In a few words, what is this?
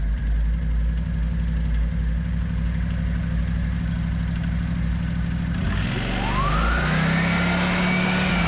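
UTV engine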